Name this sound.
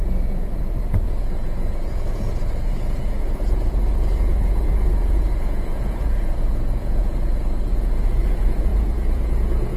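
car engine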